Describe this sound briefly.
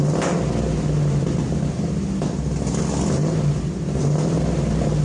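1966 Ford F100's engine running through new headers and side-exit exhaust pipes, heard at the pipe outlet.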